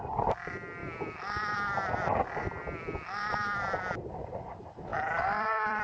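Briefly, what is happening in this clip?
Sheep bleating over and over.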